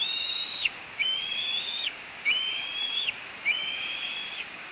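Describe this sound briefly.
Bald eagle nestling's food-begging calls.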